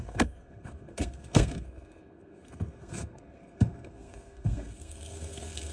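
Kitchen clatter: a string of sharp knocks and clunks as cookware is handled, then a steady hiss building near the end as food starts to sizzle in a pan.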